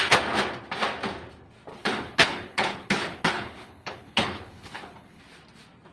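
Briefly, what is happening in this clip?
Claw hammer driving nails into a galvanized corrugated steel roofing sheet.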